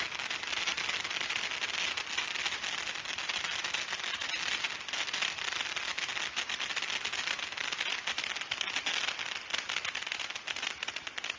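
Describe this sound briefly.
Handheld Chinese firework guns firing showers of sparks.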